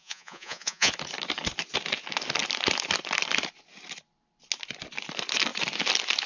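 A small parts package crinkling and rustling in the hands as it is opened. It comes in two stretches, with a brief break a little past halfway.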